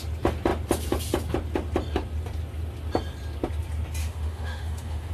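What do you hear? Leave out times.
Cleaver slicing braised beef brisket on a thick wooden chopping block.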